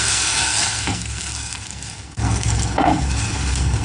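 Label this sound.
pouring liquid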